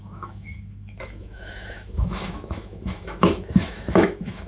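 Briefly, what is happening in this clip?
Cold butter being cut into cubes and added to a steel bowl of flour.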